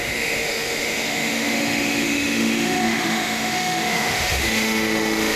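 Shark Rocket Apex stick vacuum with a self-cleaning brush-roll head running steadily on carpet, a steady hum with several steady tones. One short knock just after the start.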